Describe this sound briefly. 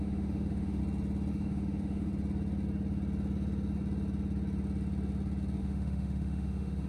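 The Norseman's Pratt & Whitney R-1340 nine-cylinder radial engine drones steadily in flight, heard from inside the cockpit.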